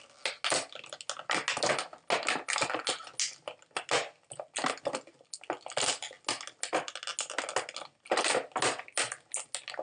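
Hands working a plastic action figure and its small parts: a continuous run of irregular crackles, clicks and rustles.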